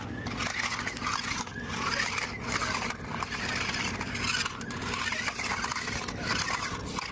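Toy stunt RC car's small electric motors whirring and its rubber wheels scraping over stone slabs, coming and going in bursts as it drives and rears up.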